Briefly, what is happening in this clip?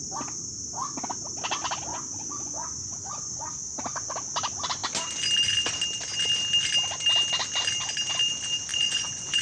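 White-breasted waterhens calling.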